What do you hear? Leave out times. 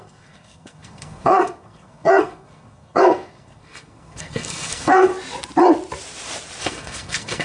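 Newfoundland dog barking over and over, loud short barks coming singly or in quick twos and threes.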